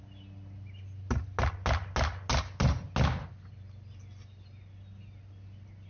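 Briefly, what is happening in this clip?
Hammer driving nails into cedar bevel siding boards.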